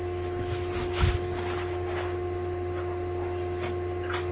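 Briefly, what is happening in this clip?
Steady electrical hum made of several fixed tones, with a few short knocks and clicks over it.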